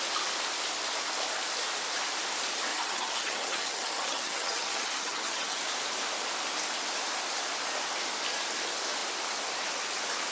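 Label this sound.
water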